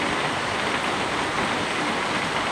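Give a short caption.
Steady rain falling outside, an even hiss that holds at the same level throughout with no distinct drops or breaks.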